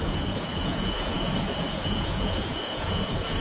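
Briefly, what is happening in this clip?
Tannery machinery running: a steady mechanical noise with a constant high-pitched whine over it.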